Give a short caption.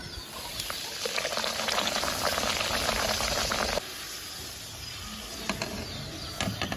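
Small birds chirping over and over in short falling notes, with chickens clucking.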